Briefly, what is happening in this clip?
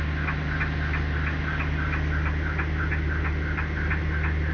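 Fishing boat's engine running steadily with a deep hum.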